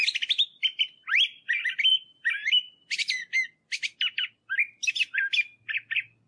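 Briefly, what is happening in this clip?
A thrasher (huitlacoche) singing.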